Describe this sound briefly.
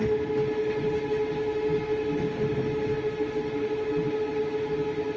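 Moderus Beta MF20AC tram in motion: a steady, unchanging whine from its electrical equipment over a low rumble of the running gear, with a few clicks from the wheels on the track.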